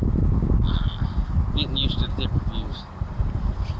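Wind buffeting the microphone as a steady low rush, with a few short bird calls about a second in and again around two seconds.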